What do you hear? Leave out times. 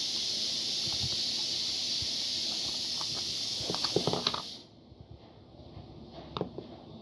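Small plastic cream jars and lids clicking and knocking as they are handled.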